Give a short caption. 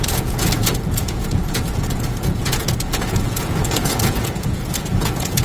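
Heavy rain pelting the windshield and roof of a moving car, heard from inside the cabin as a dense, steady patter of drop impacts.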